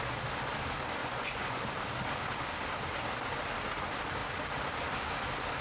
workum, het zool: marina, berth h - the city, the country & me: marina, aboard a sailing yacht
thunderstorm, heavy rain hits the tarp
the city, the country & me: june 28, 2011
Workum, The Netherlands, 28 June 2011, 21:54